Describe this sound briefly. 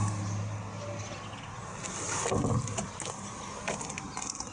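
A small camping hatchet knocking into and splitting sticks of kindling on a chopping block: irregular sharp knocks and cracks, a few of them much louder.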